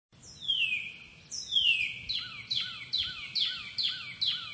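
A bird singing: two long downward-sliding whistles, then a quick run of short downward-sliding notes repeated about two a second, over a low background rumble.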